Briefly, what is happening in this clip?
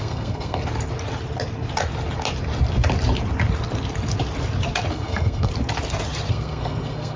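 Mastiff puppy chewing a piece of raw chicken: wet smacking and gnawing with irregular sharp cracks, over a steady low hum.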